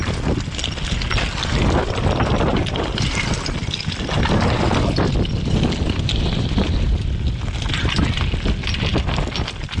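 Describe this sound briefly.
Mountain bike rolling down a loose, rocky shale trail: the tyres crunching and clattering over the stones and the bike rattling over the bumps in a dense, irregular run of knocks over a low rumble.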